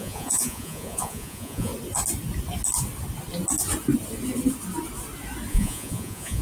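A handful of faint computer mouse-button clicks, spread out over several seconds, some coming in quick pairs.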